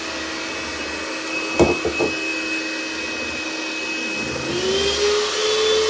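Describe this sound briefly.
Electric hand mixer running with its beaters in a plastic bowl, whipping cream, a steady motor whine.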